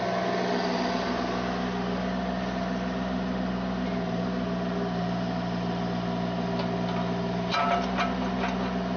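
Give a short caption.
Kubota diesel engine of a Bobcat E32 mini excavator running steadily while the machine swings its upper structure and works its boom and arm.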